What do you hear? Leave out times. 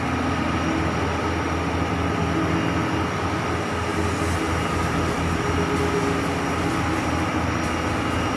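CNC pattern-making router running as its spindle cuts a large thermocol (polystyrene foam) block: a steady machine drone with several held tones over it.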